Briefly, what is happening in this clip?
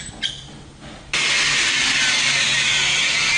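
A handheld angle grinder cutting through a metal flat bar: after a few light knocks from the bar being handled.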